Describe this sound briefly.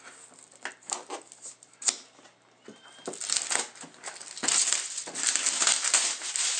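Clear plastic shrink wrap being picked at, torn and peeled off a cardboard box.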